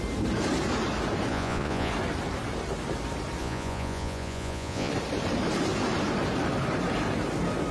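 Thunderstorm noise from a tornado: heavy rain and wind with deep rumbling, swelling loudly about half a second in and again about four and a half seconds in.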